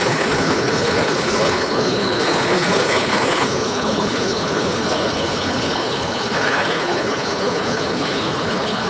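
Electric drive motors and gearboxes of radio-controlled model tractors whining as they drive, over a steady noise bed; the sound changes about three and a half seconds in.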